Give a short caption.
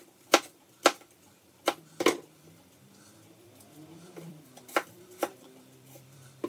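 Kitchen knife cutting apples on a cutting board.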